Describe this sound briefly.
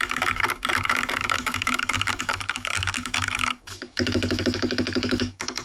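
Fast typing on an IQUNIX F97 mechanical keyboard with TTC ACE switches.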